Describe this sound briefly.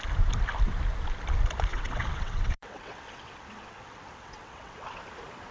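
Water splashing and dribbling as a puppy is washed by hand in river water, with wind rumbling on the microphone.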